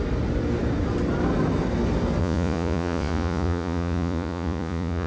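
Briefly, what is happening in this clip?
Busy market ambience: a steady low rumble with a faint murmur of voices underneath.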